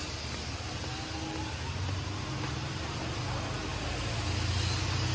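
Buses running at a bus interchange: a steady low engine rumble over general traffic noise, growing a little louder near the end.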